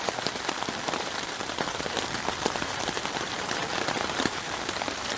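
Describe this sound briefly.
Steady rain falling on a tarp tent roof, heard from inside the tent, with a dense scatter of separate drop hits.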